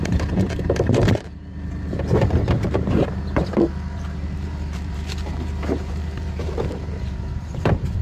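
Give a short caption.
Scattered clicks, knocks and rustles of hands handling plastic bumper parts and a wiring connector, over a steady low hum.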